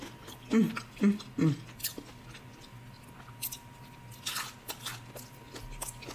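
Close-miked chewing and biting of fried shrimp: wet mouth clicks and small crunches throughout. About half a second in come three short hums, one after another, each dropping in pitch.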